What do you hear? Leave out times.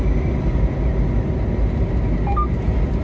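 Steady road and engine noise of a moving car, a constant low rumble.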